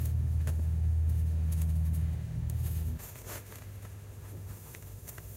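Dry mulch and soil rustling and crackling in short scattered clicks as sweet potatoes are picked out by hand, over a steady low rumble that cuts off suddenly about three seconds in.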